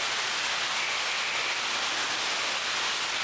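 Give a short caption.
Steady rush of falling water from the pool's water feature: an even, unbroken hiss.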